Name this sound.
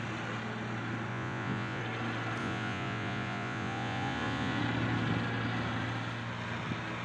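tractor engine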